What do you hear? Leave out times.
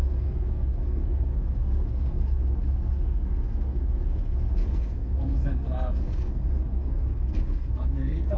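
Steady low rumble of a Troller 4x4 under way at road speed, engine and tyre noise heard from inside the cabin.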